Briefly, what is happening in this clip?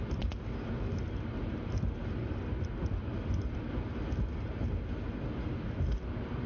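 Steady low rumble of a car at highway speed heard from inside the cabin: tyre and engine noise.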